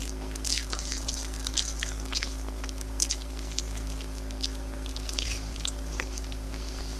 Sound effects > Animals
Created by Audacity. Enjoy!